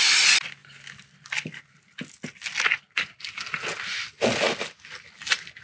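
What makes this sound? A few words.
tools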